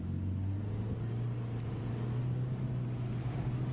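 Subaru Outback's 2.5-litre flat-four engine pulling as the car speeds up, heard inside the cabin over steady road and tyre noise. Its low hum rises a little in the first second, then holds a steady pitch.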